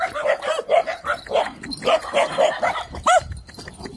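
Small dogs barking rapidly and repeatedly, a pack barking in alarm and aggression at another dog, with one higher rising-and-falling yelp a little after three seconds in.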